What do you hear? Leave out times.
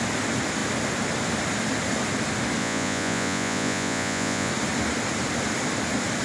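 Waterfall pouring over a rock ledge into a plunge pool: a steady, unbroken rush of falling water.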